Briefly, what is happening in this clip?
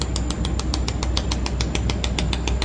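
Mould-repair YAG laser welding machine firing in automatic mode.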